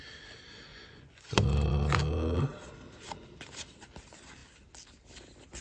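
Trading cards being flipped through by hand, with soft clicks and rustle as cards slide off the stack. About a second in, a low hum lasts about a second and is the loudest sound.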